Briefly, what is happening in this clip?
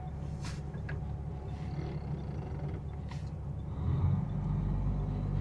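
Semi truck's diesel engine running as a low steady rumble.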